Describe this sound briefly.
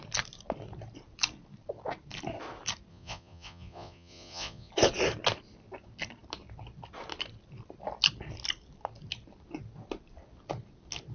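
A man chewing a mouthful of rice and beef shank close to the microphone: many quick, wet mouth clicks and smacks, with a few louder ones.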